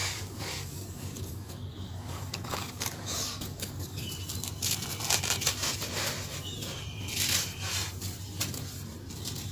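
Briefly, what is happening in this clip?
Dry cement-sand powder crumbled and sifted through bare fingers: gritty crackling as clumps break, and soft hissing as the powder streams back onto the pile. A faint steady low hum runs underneath.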